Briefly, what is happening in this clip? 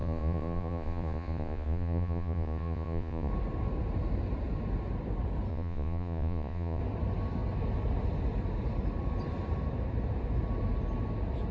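Ro-ro passenger ferry Ben-my-Chree's engines and machinery running as it passes close at slow speed: a steady low rumble with a faint steady whine over it.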